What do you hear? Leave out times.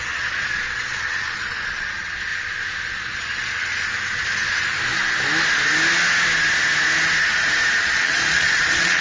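Snowmobile engine running at speed under a steady rushing hiss.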